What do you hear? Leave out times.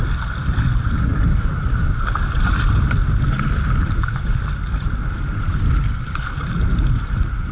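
River water rushing and slapping against a whitewater kayak's hull as it is paddled through a rocky rapid (rock garden), with paddle strokes splashing now and then. A steady low rumble of wind on the microphone runs under it.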